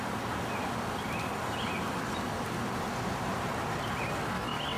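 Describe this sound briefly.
Steady outdoor background rumble on the camera microphone.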